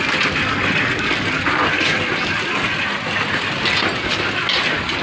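A child's bicycle rolling slowly over paving stones, with a few brief, light clicks over a steady outdoor hum.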